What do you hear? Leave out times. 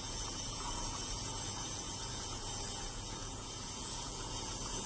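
Liquid circulated by a small pump trickling into a glass jar standing in an ultrasonic cleaner bath.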